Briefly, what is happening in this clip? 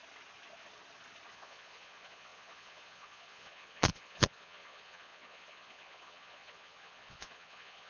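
Steady hiss of a small stream's trickling water.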